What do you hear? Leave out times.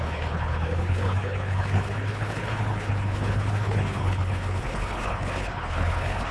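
Tractor engines running.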